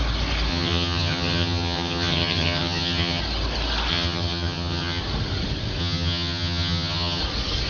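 Boeing 777-200ER's twin Rolls-Royce Trent 895 turbofans running at taxi power as the airliner turns onto the runway: a steady low rumble with a jet hiss over it.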